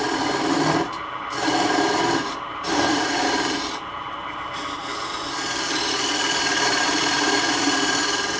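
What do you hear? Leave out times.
Laguna Revo 12/16 wood lathe spinning a wooden disc while a carbide turning tool scrapes out its centre hole: a steady rasping cut over the lathe's steady hum.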